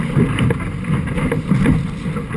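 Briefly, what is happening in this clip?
Musto Skiff's hull rushing through choppy water at speed, with frequent short slaps and splashes of spray. Wind buffets the deck-mounted camera's microphone throughout.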